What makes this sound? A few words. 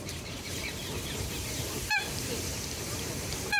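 waterbird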